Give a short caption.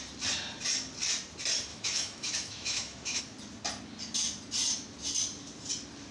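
A potato being peeled by hand.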